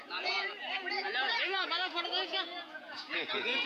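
People talking, several voices in ongoing chatter.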